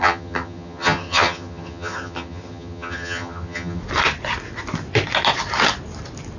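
Hands opening a small cardboard box and handling its contents: irregular short taps, scrapes and clicks of cardboard, with quiet gaps between them.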